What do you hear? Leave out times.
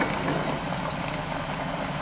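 Chickpea cutlets deep-frying in hot oil in a cast-iron kadhai: a steady sizzle and bubbling.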